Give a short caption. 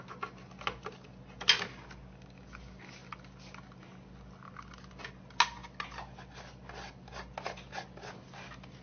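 Scattered clicks, taps and rubbing of small hard objects being handled, over a steady low hum.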